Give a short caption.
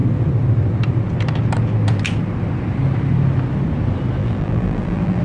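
Background vehicle noise.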